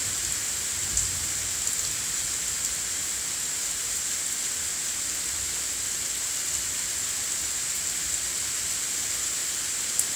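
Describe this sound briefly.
Thunder rolling over steady rain.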